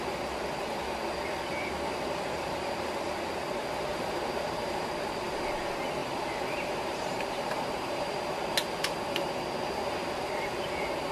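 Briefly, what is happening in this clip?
Steady rushing of a waterfall, with a thin, steady high whine above it and a few faint short chirps.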